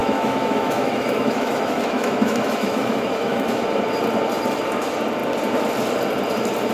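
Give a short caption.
Electric stone chekku oil mill running steadily: its motor-driven pestle grinds groundnuts in a stone mortar, an even mechanical rumble with a faint steady whine.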